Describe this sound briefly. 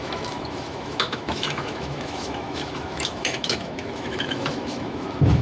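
Irregular metallic clicks and clinks of hand tools, a socket wrench, working the starter bolts under the hood.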